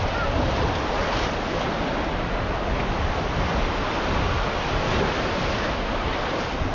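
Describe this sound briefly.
Baltic Sea surf washing onto a sandy beach, a continuous rush of breaking waves that swells and eases.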